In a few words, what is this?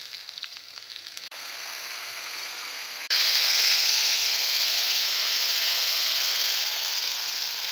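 frying pan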